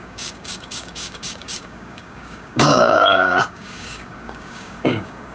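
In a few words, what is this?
spray bottle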